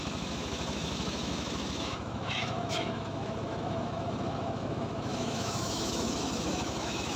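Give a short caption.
Engine-driven homemade circular sawbench running steadily.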